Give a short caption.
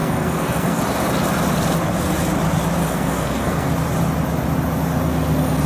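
Diesel engines of heavy trucks running as the trucks drive past one after another, a continuous drone whose pitch shifts slowly.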